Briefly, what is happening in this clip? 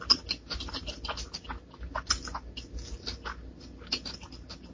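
Close-up mouth sounds of a person eating instant ramen noodles: wet chewing and lip smacks in an irregular stream.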